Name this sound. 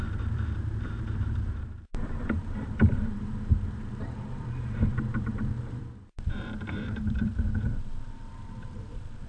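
wind and water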